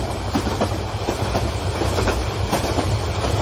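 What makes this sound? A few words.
model train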